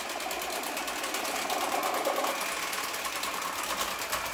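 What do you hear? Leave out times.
Electric hand mixer with colored pencils fixed to it, running with the pencils pressed against cardboard: a steady motor buzz with busy rattling and scratching.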